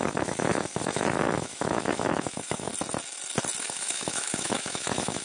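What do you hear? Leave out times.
MIG welding arc from a YesWelder MIG 250 Pro on 10 mm (3/8 inch) steel plate: a loud, dense crackle that starts suddenly.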